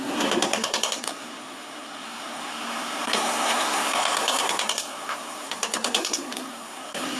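A hammer quickly striking nails into a wooden frame joint, in three fast runs of blows, with a short pause between runs.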